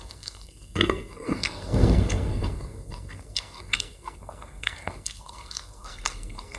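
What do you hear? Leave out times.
Close-up chewing and wet mouth clicks of a person eating mutton curry by hand, with a few louder, longer mouth noises scattered through.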